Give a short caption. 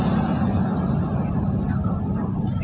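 Steady engine and road drone heard inside a moving car's cabin, with faint, indistinct voices.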